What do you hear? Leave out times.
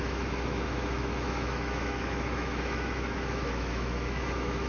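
Combine harvester working in a rice field, heard from on board: its engine and threshing machinery make a loud, steady drone with a constant hum.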